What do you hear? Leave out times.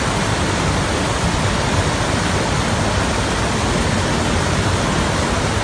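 Falling water of waterfalls, a steady even rush.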